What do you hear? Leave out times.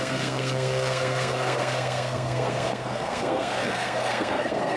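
Twin-engine turboprop aircraft at takeoff power on its takeoff roll: a steady engine and propeller drone with a high whine that rises slowly in pitch.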